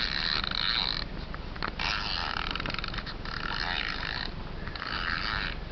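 Small plastic toy car pushed back and forth on concrete by hand, its wheels whirring in four rasping strokes of about a second each.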